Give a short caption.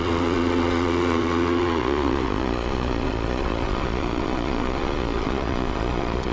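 Diesel engine of a LiuGong single-drum vibratory roller running steadily while the roller works over a gravel road base.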